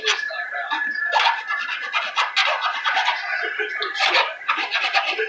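Steel tool scraping and prying at a microwave oven transformer's core held in a vise: irregular metal scrapes and sharp clicks, with a couple of louder snaps about one and four seconds in.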